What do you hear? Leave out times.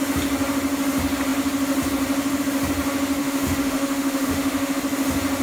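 Escalator step-cleaning machine running over the moving escalator steps: a steady machine hum with a fast, even ripple and low knocks recurring.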